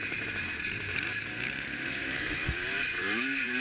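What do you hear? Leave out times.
1975 Kawasaki KX400 two-stroke single-cylinder engine revving hard, its pitch climbing and falling again and again as the rider works the throttle and gears.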